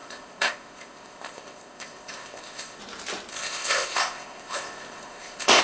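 Scattered clicks and rustles of plastic freezer bags being handled and pressed shut, with a cluster of rustling about three seconds in and one sharper, louder click near the end.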